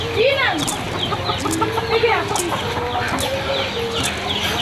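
Chickens clucking and calling, a string of short squawking calls.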